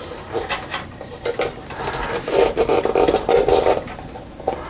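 Hands fitting a toggle switch into an electric guitar's top: a run of small clicks, taps and scratches, busiest in the middle.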